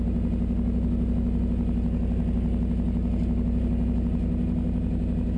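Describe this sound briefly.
Toyota 1UZ-FE V8 with a bolt-on Vortech V1 centrifugal supercharger, stock headers, idling steadily, heard from inside the cabin.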